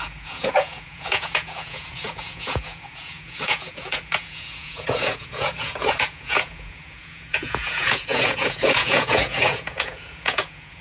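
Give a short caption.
Plastic stylus of a child's magnetic drawing board tapping and scratching across the screen in short strokes.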